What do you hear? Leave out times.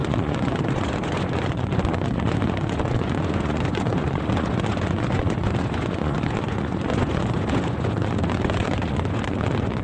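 DTM 150 dirt bike engine running steadily as the bike is ridden at speed, mixed with heavy wind buffeting on the microphone.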